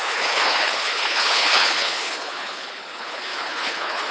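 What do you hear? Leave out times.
Surf breaking and washing up a sandy beach.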